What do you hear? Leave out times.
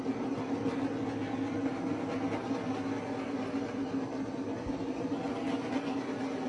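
Small handheld torch burning with a steady hiss as its flame is passed over wet black acrylic paint.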